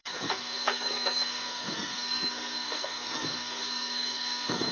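A few light wooden knocks and taps as loose beech flooring planks are carried, set down and fitted together on the floor, over a steady mechanical hum.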